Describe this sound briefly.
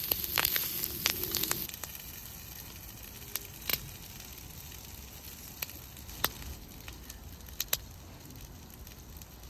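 Wood fire crackling with many sharp pops.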